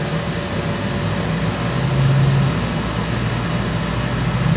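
A steady low mechanical hum, a little louder for a moment about two seconds in.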